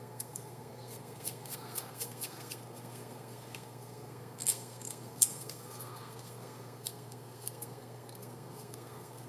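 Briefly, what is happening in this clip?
Small clicks and ticks from M3 steel screws and frame standoffs being handled and threaded by hand.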